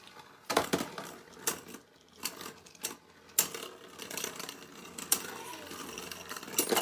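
Two Beyblade spinning tops whirring and clashing in a plastic stadium: several sharp clacks as they strike each other and the stadium wall, then a steady rattling spin that gets louder near the end.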